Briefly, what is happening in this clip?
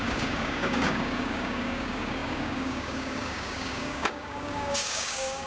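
Volvo EC210BL excavator's diesel engine and hydraulics running steadily while it loads a quad-axle dump truck.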